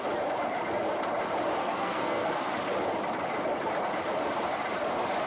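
Old wooden drum threshing machine running steadily, its drum clattering as sheaves of corn are fed in and threshed.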